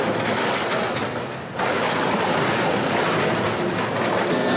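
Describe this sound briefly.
Forrec FR-series multi-crusher shredding washing machines: a dense, irregular crunching and clattering of sheet metal and plastic being torn between the rotating shafts.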